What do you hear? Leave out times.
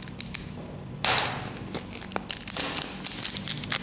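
Thin plastic shrink-wrap label being torn and peeled off a plastic surprise egg, crinkling and crackling in short bursts.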